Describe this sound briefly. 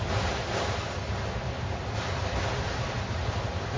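Freight train of autorack cars rolling past: a steady, unbroken noise of steel wheels running on the rails, with a deep low rumble underneath.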